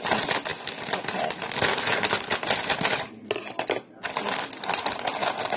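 Plastic tortilla-chip bag crinkling as it is handled and tipped, with chips rattling and clattering into a glass pie dish. The crackling is dense and continuous, with a short break a little past halfway.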